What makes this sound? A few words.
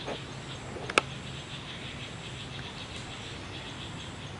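insects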